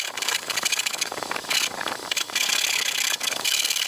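Dovetail backsaw sawing down the tail cuts through two boards clamped together, in steady back-and-forth strokes about one a second.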